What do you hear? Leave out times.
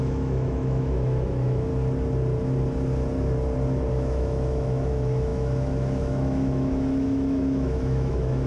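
Fishing boat's engine running steadily at cruising speed, a constant drone with the rush of wind and water over the hull.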